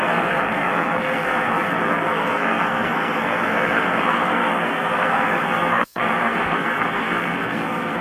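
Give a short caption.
Paramotor trike engine and propeller running steadily at power while climbing, heard through a Bluetooth headset microphone as a steady hum with a narrow, telephone-like tone.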